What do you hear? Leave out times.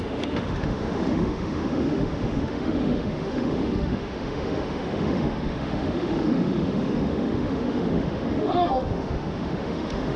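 Surf breaking and washing up the beach in a steady rushing wash, with wind buffeting the microphone.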